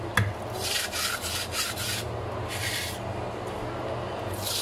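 A bristle brush scrubbing the wooden body of a clarinet's lower joint, mainly through its bore. It comes as a few bouts of scratchy rubbing strokes with short pauses between them, and there is a light click about half a second in.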